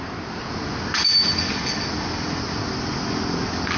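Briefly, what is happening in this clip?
A disc hitting the chains of a disc golf basket.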